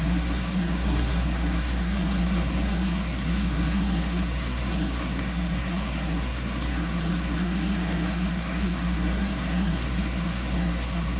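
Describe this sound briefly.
Steady electrical mains hum with hiss and no other sound: the noise floor of a silent archival film transfer.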